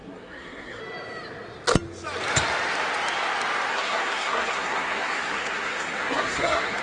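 Basketball arena crowd: low murmur, then one sharp thud about one and a half seconds in, after which the crowd cheers and applauds steadily to the end.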